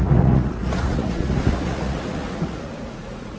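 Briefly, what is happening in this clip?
Thunderstorm ambience.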